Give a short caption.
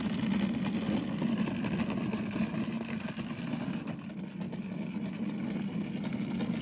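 A few sharp clicks and knocks from a van's rear door handle and latch as the door is opened.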